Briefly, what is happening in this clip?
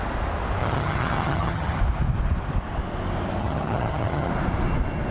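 Twin-engine jet airliner engines climbing away overhead, with sweeping, phasing tones in the noise.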